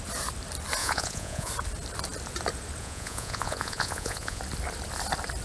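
Bare feet squelching in soft wet mud, a run of uneven steps.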